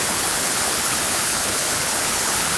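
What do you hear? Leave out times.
A steady, even hiss, strongest in the highs, with no clear events in it.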